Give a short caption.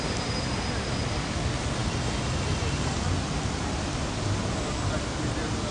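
Outdoor city ambience.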